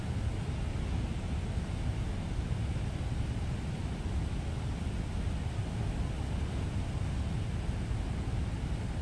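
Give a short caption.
Roar of Niagara's Horseshoe Falls and the churning water below it: a steady, dense rush, heaviest in the low end.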